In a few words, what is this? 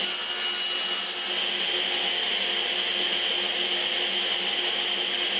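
power tool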